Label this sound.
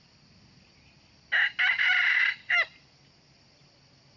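rooster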